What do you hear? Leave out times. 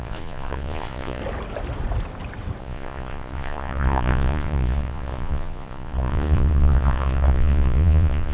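Wind buffeting the microphone in gusts, over water splashing and lapping as a stand-up paddleboard moves through shallow water.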